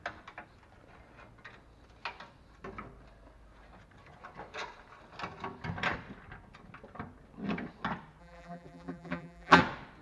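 Nissan Murano's plastic underbody shield being slid and pushed into place by hand: irregular scraping and knocking, with one sharp, loud knock about nine and a half seconds in.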